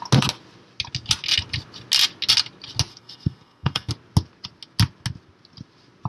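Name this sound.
LEGO bricks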